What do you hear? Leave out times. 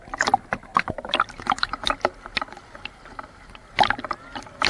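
Sound recorded underwater in shallow sea water: a steady hum of several held tones with knocks over it.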